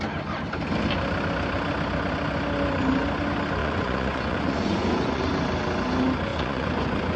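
Perkins four-cylinder diesel engine of a Mustang 2109 skid steer idling steadily.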